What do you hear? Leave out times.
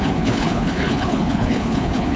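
Sri Lanka Railways Class M6 diesel locomotive approaching and passing close by, its engine rumble growing steadily louder, with wheels clicking over the rail joints as it goes past.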